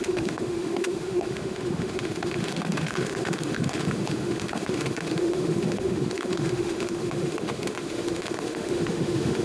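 Kite buggy rolling fast over a shell-strewn sand beach: shells crunching under the wheels in quick, irregular sharp snaps over a steady drone.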